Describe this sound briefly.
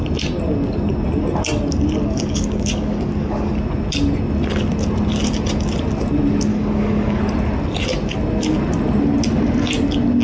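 Close-up biting and chewing of sweet corn on the cob.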